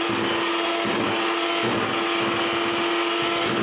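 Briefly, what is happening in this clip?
FAR electric hand mixer running steadily with a constant motor whine, its beaters whipping egg whites as hot sugar syrup is poured in for an Italian meringue.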